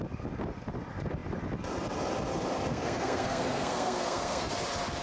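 Wind buffeting the microphone, then from about two seconds in a vehicle passes close by on the highway, its tyre and engine noise swelling and loudest near the end.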